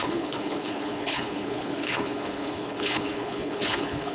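A large kitchen knife chopping fresh herbs and green onion on a wooden cutting board, about five knocks roughly a second apart. A steady hum runs underneath.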